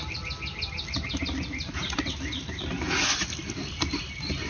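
A bird singing a rapid string of short, falling chirps, about five a second, in two runs, over a low wind rumble. A brief hiss comes a little after three seconds in.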